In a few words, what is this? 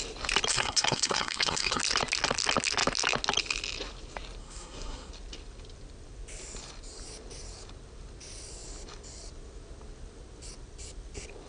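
spray can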